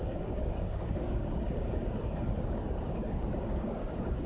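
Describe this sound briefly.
Flash flood of muddy water, rocks and debris rushing past, a loud steady low rumble heard from inside a truck cab.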